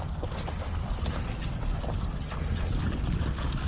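Wind buffeting the microphone in a steady low rumble, with soft scattered footsteps on wet, soggy grass.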